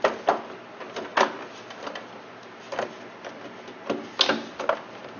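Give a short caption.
The plastic inner seal cover of a Magic Chef microwave door being pressed and snapped back into place by hand: a series of irregular sharp clicks and knocks.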